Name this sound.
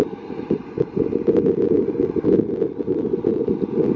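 roller coaster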